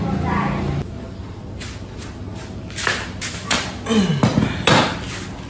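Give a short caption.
Metal knocks and clanks on a tiled floor.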